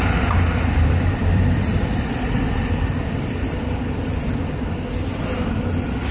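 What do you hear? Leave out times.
A hand wire brush scrubbing a bus's bare rear wheel hub and studs in quick, regular strokes.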